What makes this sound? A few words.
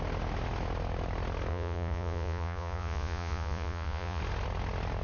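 airplane engine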